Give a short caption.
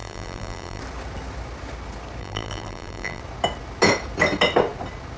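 Metal and glass kitchenware clinking.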